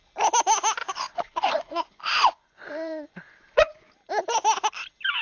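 Baby laughing in repeated bursts of high-pitched giggles. Two sharp knocks come through, one right at the start and one about three and a half seconds in.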